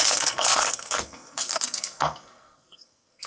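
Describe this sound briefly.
Plastic wrapper of a 2020 Topps Heritage baseball card pack crinkling as it is handled and worked open, alongside the rustle of cards being handled. The crinkling comes in bursts.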